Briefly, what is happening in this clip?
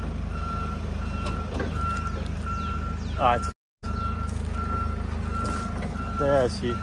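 Forklift engine running.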